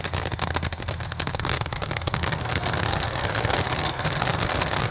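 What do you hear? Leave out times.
Spider Mania ground fountain firework burning.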